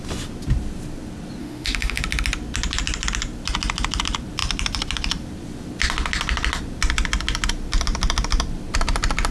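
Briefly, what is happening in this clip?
Typing on a mechanical keyboard with lubed Cherry MX Hyperglide Black linear switches, CRP keycaps and an aluminium half plate with foam dampening.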